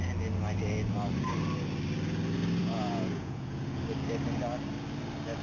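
A motor vehicle's engine running close by, its low hum rising in pitch for a second or two and then dropping suddenly about three and a half seconds in.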